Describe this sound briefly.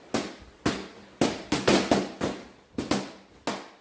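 Latex balloons from a balloon arch popping one after another as they are pricked with barbecue skewers.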